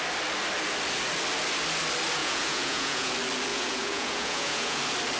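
Several racing pickup-truck engines running hard together, a loud steady noise with engine notes gliding up and down as the trucks pass through the turns.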